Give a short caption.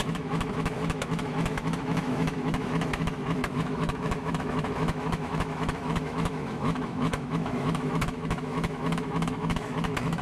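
Many motorcycles idling and revving together in a crowd, with one close engine running steadily underneath.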